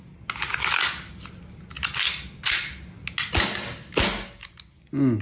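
VFC-made Sig Sauer P226 MK25 gas blowback airsoft pistol: handling clicks as the magazine goes in and the gun is readied, then two shots about two-thirds of a second apart, each a sharp crack. Its report is not as crisp as a Glock's.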